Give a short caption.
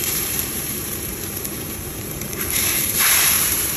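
Fish curry gravy boiling in a clay pot.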